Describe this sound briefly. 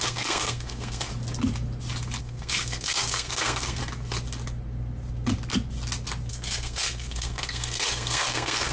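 Foil trading-card packs being torn open and crinkled by hand, in many short crackles.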